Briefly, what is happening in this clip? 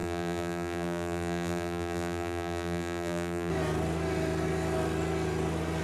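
John Deere 1025R compact tractor's three-cylinder diesel running at a steady speed while pulling a disc harrow through garden soil.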